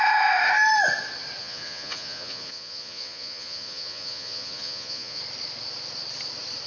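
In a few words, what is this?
rooster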